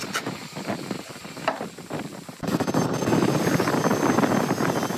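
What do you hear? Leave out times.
A few light clicks and taps, as a screw is fitted onto a cordless driver's bit.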